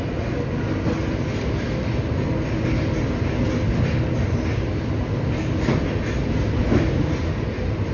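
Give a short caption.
Russian suburban electric train (elektrichka) running, heard from inside the carriage: a steady rumble of wheels and running gear on the rails.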